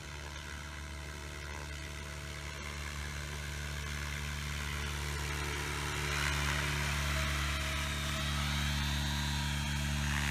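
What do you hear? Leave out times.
Align T-Rex 700E electric RC helicopter's rotors and drive whining steadily as it hovers in close, getting louder.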